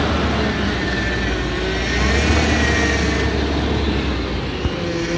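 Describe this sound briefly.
Range Rover L322's V8 engine running at low speed as the SUV crawls slowly over rocks, its pitch rising and falling gently with the throttle.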